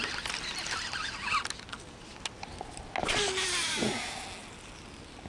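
Fishing tackle being handled: a sharp click about three seconds in, then a whirr that falls in pitch over about a second, like a baitcasting reel's spool spinning down. Faint high chirping comes before it.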